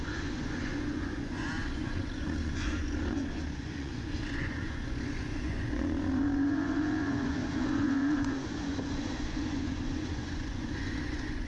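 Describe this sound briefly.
Motocross bike's engine heard on board while racing, revving up and easing off again and again as the rider accelerates, shifts and brakes.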